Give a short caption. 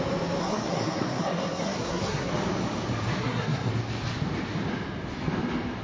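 Tobu electric commuter train accelerating, the whine of its traction motors rising steadily in pitch over a dense rumble of wheels on the rails.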